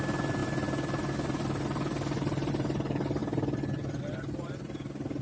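Helicopter engine and rotor drone heard from inside the cabin, steady and loud, with a thin steady whine above it. It eases off slightly near the end.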